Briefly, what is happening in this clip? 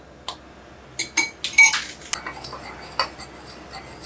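Metal spoon clinking against a small glass mixing bowl.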